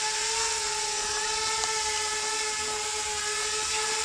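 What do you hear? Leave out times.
Electric two-rotor RC bi-copter drone hovering low, its two motors and propellers whining at a steady pitch.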